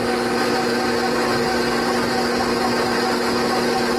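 Electric stand mixer running steadily, its motor humming evenly as it mixes flour and cold water into a wrap dough.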